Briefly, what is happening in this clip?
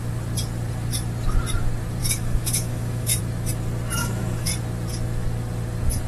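Irregular short, sharp scrapes and clicks of a slim metal hobby tool working over a small plastic scale-model part, about fifteen strokes at uneven intervals: a quick cleanup of the part.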